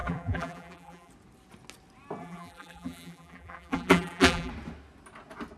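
Hotel room door being opened and let swing shut, with two heavy clunks about three and a half seconds in as it closes and latches.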